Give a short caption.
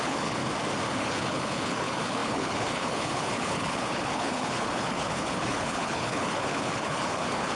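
Waterfall cascading over sloping bedrock.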